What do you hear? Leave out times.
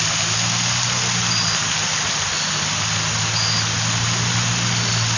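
Pond fountain spray falling back onto the water: a steady rushing splash, with a faint low hum underneath.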